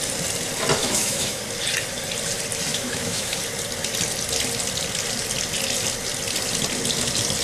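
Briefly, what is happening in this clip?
Kitchen faucet running steadily into a stainless-steel sink, the stream splashing over brass trumpet slides and parts as they are rinsed.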